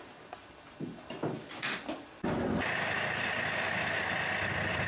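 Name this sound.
diesel railcar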